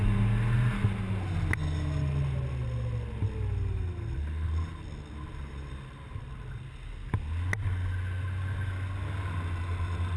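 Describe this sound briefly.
Arctic Cat snowmobile engine running under way, the revs wandering.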